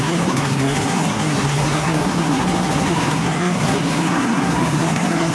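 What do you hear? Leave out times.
Lifted mud truck's engine running and revving up and down as it pushes through deep flood water.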